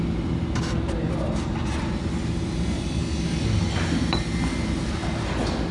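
Light handling sounds of fishing line being pulled and rubbed against cast-iron weight plates, over a steady low hum. About four seconds in there is a single sharp metallic clink with a brief ring.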